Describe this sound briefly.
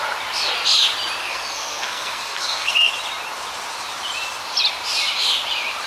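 Many birds chirping and calling in short, quick notes, some falling in pitch, over a steady outdoor hiss.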